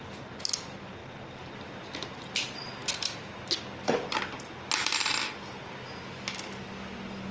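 Light metallic clicks and clinks of small bicycle parts and tools being handled, with a short rattle about four and a half seconds in.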